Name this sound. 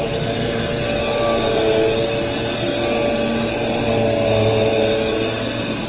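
vacuum cleaner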